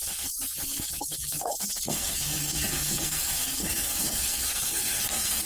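Chopped potato, onion and tomato frying in plenty of coconut oil in a pan, sizzling steadily. A steel spoon stirring them clicks against the pan a few times, sharpest near the end.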